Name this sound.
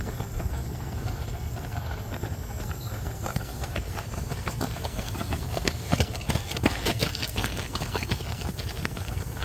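footsteps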